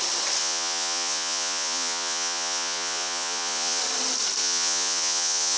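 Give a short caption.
Hyster E3.00XM electric forklift manoeuvring on wet concrete.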